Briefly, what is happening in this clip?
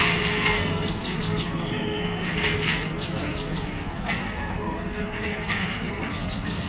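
Rural wetland ambience.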